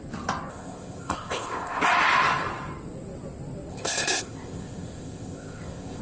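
A steel plate and knife clattering on a concrete floor: a few light clinks, a louder scraping clatter about two seconds in, then three quick metallic knocks about four seconds in. A steady high-pitched insect drone runs underneath.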